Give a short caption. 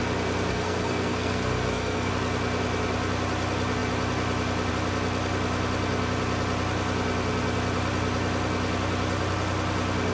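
Chrysler 3.6 Pentastar V6 in a Dodge Grand Caravan idling steadily as it warms up on its first run after an oil filter housing and oil cooler leak repair.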